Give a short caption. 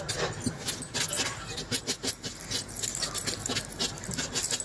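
Small kitchen knife dicing a red onion directly on a hard countertop.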